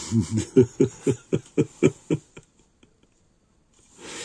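A man laughing: a run of short voiced chuckles, about four a second, that trails off after about two and a half seconds. A brief soft rushing noise follows near the end.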